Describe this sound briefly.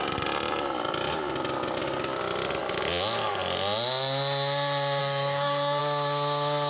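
Stihl 070 two-stroke chainsaw cutting through a mango-tree log.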